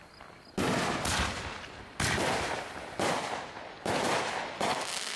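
Aerial fireworks bursting overhead: about half a dozen loud bangs roughly a second apart, each trailing off into a rolling echo before the next.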